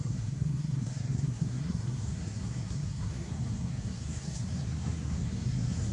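Low steady rumble of a running engine, its hum dropping lower about two thirds of the way through.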